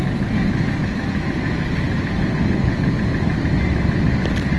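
Steady low rumbling of wind buffeting a phone's microphone, with no distinct events.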